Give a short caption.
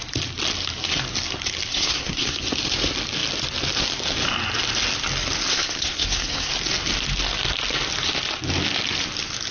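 Plastic courier mailer bag being torn open and crumpled by hand: continuous crinkling with short rips.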